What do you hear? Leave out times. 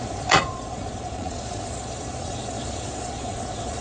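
Butter melting and sizzling faintly in a nonstick frying pan.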